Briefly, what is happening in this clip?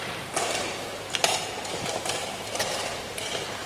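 Wooden chess pieces set down on a wooden board and a chess clock's buttons pressed during a blitz game.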